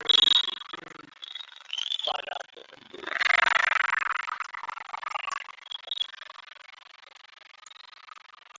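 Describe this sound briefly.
Indoor volleyball play in a large echoing hall: bursts of shouting and cheering from players and spectators, with short high squeaks and sharp hits scattered through.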